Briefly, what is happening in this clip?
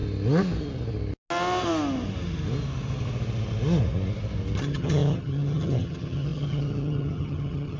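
Sport-motorcycle engines revving up and down over and over as the riders work the throttle through wheelies, with several engine pitches overlapping.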